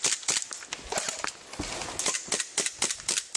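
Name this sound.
airsoft gun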